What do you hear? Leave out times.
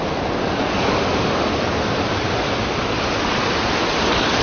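Surf washing in over a shallow rocky reef shore, a steady wash of waves and foam, with wind buffeting the microphone.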